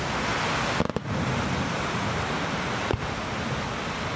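Fireworks display: sharp bangs of shells bursting, a quick cluster about a second in and another single bang about three seconds in, over a loud steady rushing hiss.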